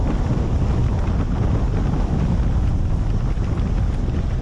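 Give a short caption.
Steady low rumble of wind buffeting a roof-mounted camera's microphone on a moving vehicle, mixed with road and tyre noise.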